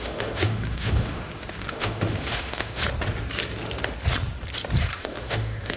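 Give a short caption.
Hands kneading and squeezing a large mass of slime mixed with clay, giving irregular sticky clicks and crackles as it is pressed and pulled, over a low rumble of handling.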